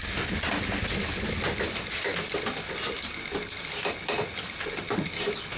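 Wood fire burning in a fireplace, crackling with irregular small pops and snaps over a soft hiss.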